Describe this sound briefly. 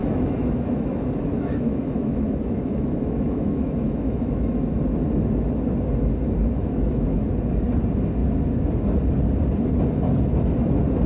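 Lisbon Metro train running through a tunnel, heard from inside the carriage: a steady low rumble.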